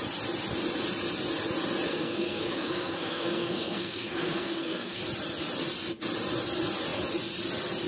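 Gravity-feed air spray gun hissing steadily as it sprays 2K clear coat, with a steady low tone under the hiss. The spray stops for an instant about two-thirds of the way through, then carries on.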